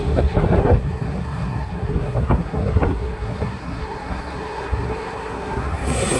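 A bus running past, its engine rumble mixed with wind buffeting the microphone, and a brief hiss near the end.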